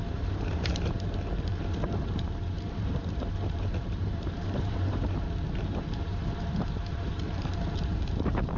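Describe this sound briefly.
Wind buffeting the microphone of a camera on a moving bicycle: a steady, loud low rumble, with faint road noise and a few light clicks.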